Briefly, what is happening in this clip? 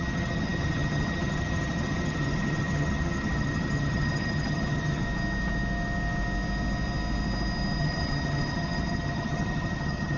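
Helicopter running steadily: a loud low rumble with a constant high engine whine over it.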